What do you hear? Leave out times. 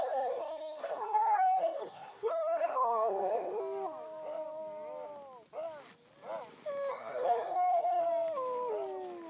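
Several huskies howling together, long overlapping calls that slide up and fall away in pitch.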